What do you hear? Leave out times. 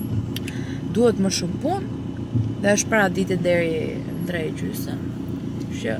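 Steady low rumble of a car's cabin on the move, with a woman talking over it in short phrases.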